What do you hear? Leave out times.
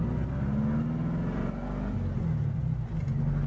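Puma GT 1600's air-cooled VW 1600 flat-four engine, heard from inside the open cabin while driving.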